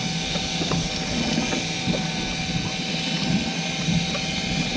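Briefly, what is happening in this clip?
Electric deep-drop fishing reel winding in line with a steady motor whine, over the low hum of the boat's engine.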